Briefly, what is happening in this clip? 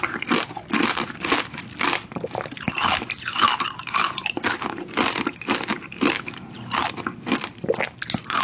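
Close-miked crunching and chewing of strawberry tanghulu: the hard candied-sugar shell cracking between the teeth in many sharp crisp crunches, one after another, with chewing in between.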